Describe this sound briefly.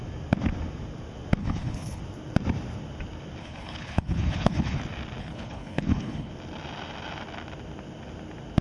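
Aerial fireworks shells bursting overhead.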